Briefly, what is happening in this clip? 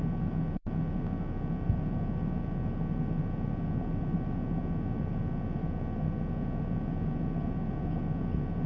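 Steady background noise from a nest camera's outdoor microphone.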